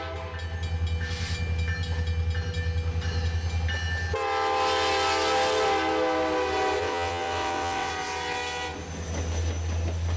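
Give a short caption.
Alaska Railroad passenger train passing at speed behind SD70MAC diesel-electric locomotives. Their horn sounds a short chord.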